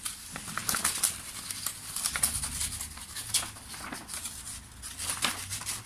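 Scattered light rustles and taps as a kitten bats at a sheet of paper on a woven plastic mat, with one sharper tap near the end.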